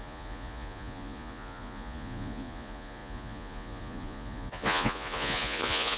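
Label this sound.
goose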